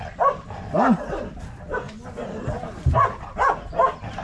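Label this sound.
dog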